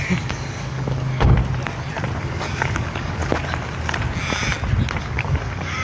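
Knocks and rustles of a phone being handled and carried, with footsteps, and one heavier thump about one and a half seconds in. A low steady hum stops at the thump.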